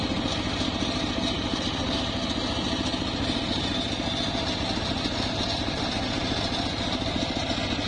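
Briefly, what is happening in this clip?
Homemade circular sawmill running steadily: its engine drives the big saw blade, which gives a steady high whine over the engine's hum.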